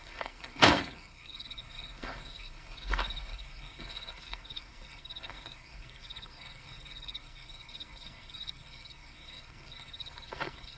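Crickets chirping steadily in a faint, rapid trill, with a few scattered footsteps, the loudest about half a second in.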